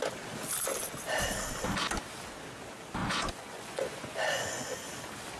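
Car keys rattling in the ignition while the car is tried in short, separate attempts: a few clicks and two brief bursts, about one and a half and three seconds in. The engine does not catch and the car fails to start.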